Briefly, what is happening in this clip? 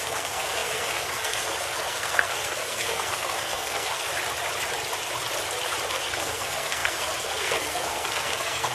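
Steady running water, a continuous trickling stream sound with faint scattered splashes.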